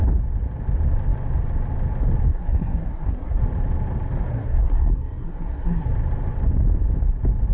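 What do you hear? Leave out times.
Wind buffeting a camera microphone as a loud, uneven low rumble.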